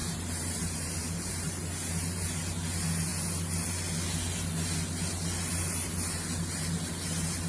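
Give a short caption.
Gravity-feed airbrush spraying grey paint through a stencil.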